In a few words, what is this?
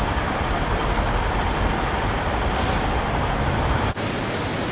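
traffic noise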